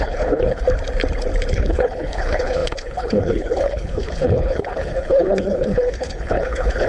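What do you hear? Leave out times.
Underwater sound picked up by a camera held in the sea.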